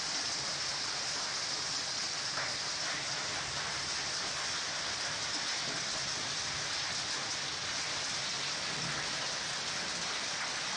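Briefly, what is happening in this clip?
Heavy rain mixed with hail pouring down, a steady dense hiss with a few faint ticks.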